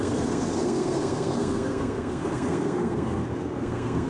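Time-attack race car's engine running at low revs as the car pulls out of the pit garage and rolls away down pit lane, a steady note that eases slightly as it moves off.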